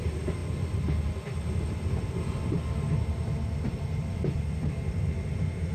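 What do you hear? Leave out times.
Passenger train coach running on the track, heard at an open coach door.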